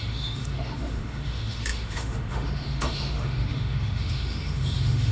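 A metal spatula working through rice in a nonstick frying pan, with two sharp taps against the pan about two and three seconds in, over a steady low hum. Faint bird chirps come in from the background.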